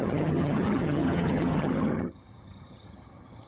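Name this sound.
underwater ambience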